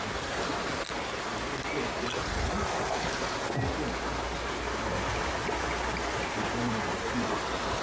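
Steady rush of a nearby stream, with a few sharp clicks and knocks from a green glass soju bottle being handled and poured into a shot glass.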